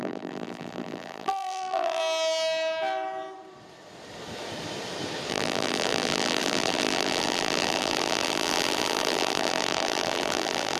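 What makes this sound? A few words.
freight train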